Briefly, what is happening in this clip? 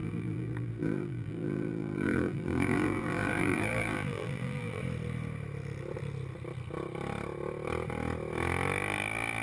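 Honda XR 250 Tornado's single-cylinder four-stroke engine being ridden hard on a dirt track, its revs rising and falling again and again.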